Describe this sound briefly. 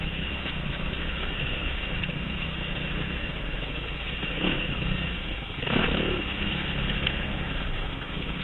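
Dirt bike engine running steadily under way on rough ground, heard from the rider's helmet, with rattles and a few brief knocks from the bike over bumps.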